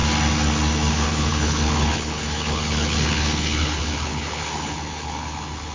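Senke SKW-1625FB CNC foam router running, its spindle and bit cutting into the foam block: a steady machine hum under a hiss. The sound eases slightly about four and a half seconds in.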